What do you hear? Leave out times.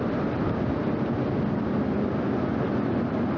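Wind buffeting the microphone over the wash of river water from a passing inland container barge's bow wave.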